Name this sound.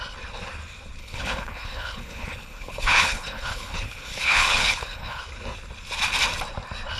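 kayak paddle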